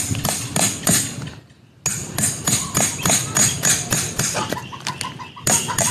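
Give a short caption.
Hammer striking a steel chisel to gouge out the hollow of a bamboo-root mortar.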